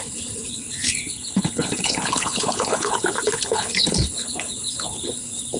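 Water poured from a jug into a mug, a couple of seconds of gurgling ending in a knock as the jug is set down. A steady high insect drone and occasional bird chirps sound behind it.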